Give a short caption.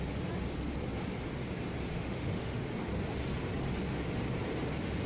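Moscow Metro 'Rusich' train accelerating away from a station, heard from inside the car.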